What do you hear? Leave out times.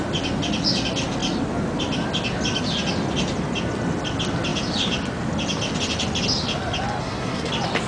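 Small birds chirping over and over in short, irregular bursts, over a steady low background hum.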